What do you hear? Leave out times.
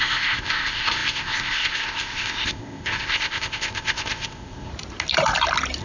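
Makeup brush bristles scrubbed rapidly back and forth over a soapy silicone brush-cleaning pad: a faint, fast, bristly swishing that pauses briefly a few times.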